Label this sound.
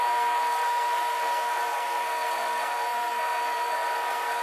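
die grinder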